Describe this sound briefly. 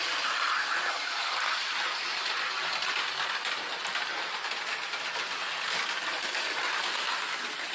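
OO gauge model trains running on the layout.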